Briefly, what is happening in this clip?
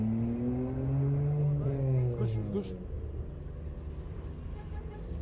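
City street traffic.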